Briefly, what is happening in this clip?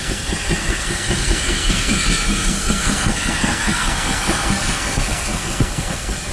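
Steam train running past with a steady rumble and a run of sharp clicks as its wheels cross rail joints.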